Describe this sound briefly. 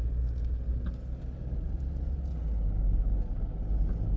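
Jeep driving along a back road: steady low engine and road rumble.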